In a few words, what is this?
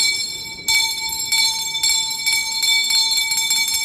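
bell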